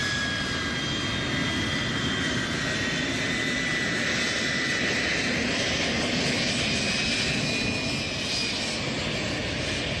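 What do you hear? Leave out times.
Jet engines of taxiing L-39 Albatros and L-29 Delfin race jets: a steady high whine over a rushing roar.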